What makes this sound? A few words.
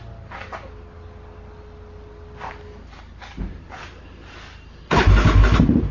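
ATV engine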